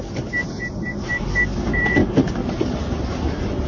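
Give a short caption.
Steady low rumble of a car's idling engine inside the cabin.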